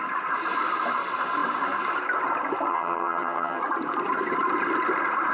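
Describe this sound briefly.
Scuba diver breathing underwater through a regulator.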